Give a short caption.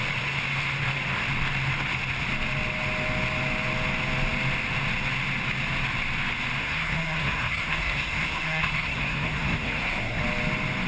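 Steady loud rush of wind and road noise from a Porsche Carrera S at track speed, heard through a camera on its front bonnet. The engine is only faint.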